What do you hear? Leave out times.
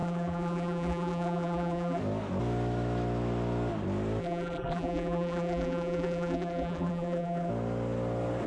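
Small petrol engine of a garden power tool running at high throttle.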